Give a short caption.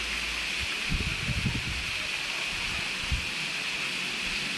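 Steady hiss of water jets spraying into a shallow pool.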